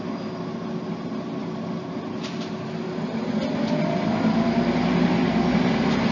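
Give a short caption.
Scania DC9 five-cylinder diesel and ZF automatic gearbox of a Scania OmniCity articulated bus under way.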